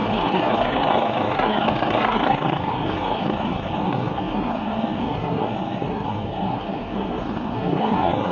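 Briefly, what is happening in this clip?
Helicopter rotor and turbine engine running steadily as the helicopter descends to land, growing gradually quieter.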